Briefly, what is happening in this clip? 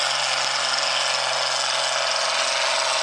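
Farmall tractor pulling at full throttle, its engine running hard under a loud, dense rattling clatter.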